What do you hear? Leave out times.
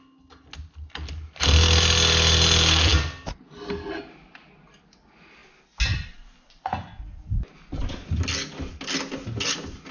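Workshop tool work: two short loud bursts of a power tool, a run of clicks and taps.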